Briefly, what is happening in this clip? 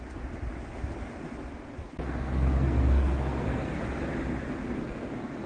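Small sea waves washing against a rocky, pebbly shore, with wind on the microphone.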